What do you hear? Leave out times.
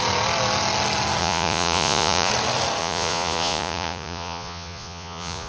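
Several demolition-derby cars' engines revving hard at once, their pitches rising and falling as they accelerate.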